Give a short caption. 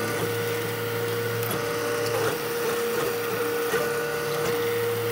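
Ultimaker 3D printer running: its stepper motors whine in tones that switch on and off and jump between a few pitches as the print head moves, over a steady hum.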